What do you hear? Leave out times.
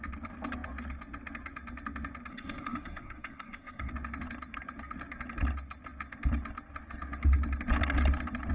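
Mountain bike ridden over a bumpy dirt trail, heard from a camera mounted on the bike: a low rumble of wind and tyre noise with frequent knocks and rattles from the bumps.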